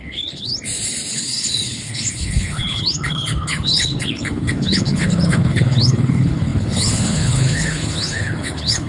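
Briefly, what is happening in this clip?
Caged female sunbird singing: repeated thin, high chirps and quick sweeping notes.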